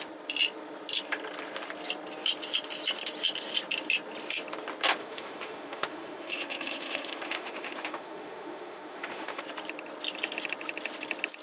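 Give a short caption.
Torque wrench and bolts being run into the cast-aluminium rear cover of a 6.0 Powerstroke diesel block.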